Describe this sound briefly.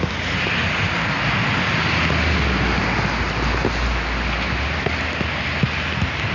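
Heavy rain driven by strong storm wind.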